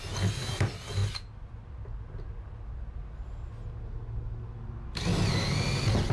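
Cordless drill boring through the holes of a steel mounting plate into an OSB trailer floor, its whine rising and falling in pitch. One run of about two seconds, a pause, then a second run starting near the end.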